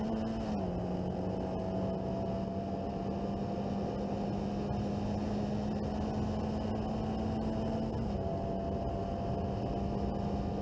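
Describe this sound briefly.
Formula Ford 1600 race car's Ford Kent four-cylinder engine running hard, recorded onboard from the open cockpit.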